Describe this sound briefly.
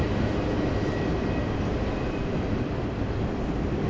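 Double-stack intermodal container cars of a freight train rolling past, their steel wheels clicking over the rail joints.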